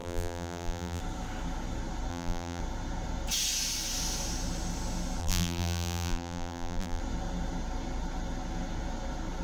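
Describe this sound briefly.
Running noise of a Long Island Rail Road M7 electric railcar heard from inside its restroom: a steady low rumble.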